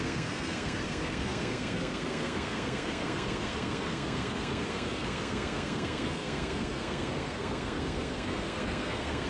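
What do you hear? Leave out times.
Steady rushing of a waterfall and the creek below, mixed with wind rumbling on the microphone.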